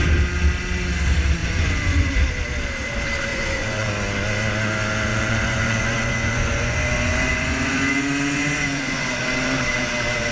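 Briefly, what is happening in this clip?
Rotax Junior Max 125cc two-stroke kart engine at racing revs, heard from on board the kart.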